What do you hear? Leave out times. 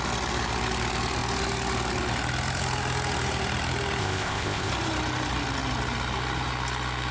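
Mahindra 265 tractor's diesel engine running hard under heavy load, straining to haul a loaded sand trolley out of the mud.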